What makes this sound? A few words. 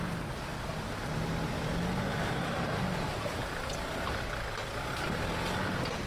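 car engine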